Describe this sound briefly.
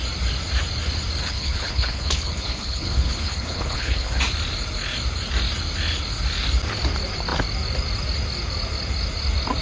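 Night chorus of crickets: steady, high-pitched pulsing trills, with a few scattered faint clicks and knocks.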